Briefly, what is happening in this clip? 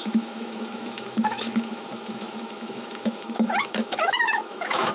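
Wooden rolling pin rolling out pizza dough on a floured stone countertop: scattered knocks and taps.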